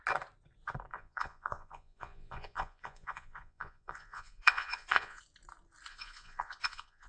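Plastic spoon stirring flour and shampoo together in a small glass bowl: a run of quick scraping, clicking strokes against the glass and through the thick, sticky mix, about three or four a second. The loudest strokes come around the middle, and they stop shortly before the end.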